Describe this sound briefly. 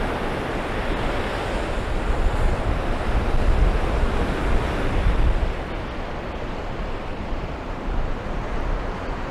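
Ocean surf washing onto a beach, a steady rushing noise that swells louder several times as waves break. Wind rumble on the microphone in the later part.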